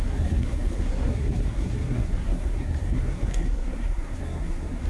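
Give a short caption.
Steady low engine and road rumble from inside a moving car.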